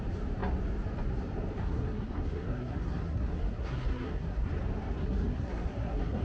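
Steady low rumble of city ambience, with faint voices about three and a half seconds in.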